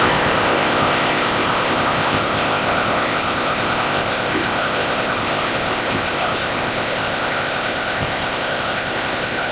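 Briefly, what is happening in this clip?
Mountain stream water rushing steadily down a small slide waterfall over a sloping rock slab and through a little cascade between boulders.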